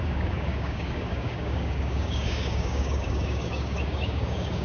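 Outdoor riverbank ambience: a steady low wind rumble on the microphone, with a small bird giving a run of five short rising chirps about three seconds in.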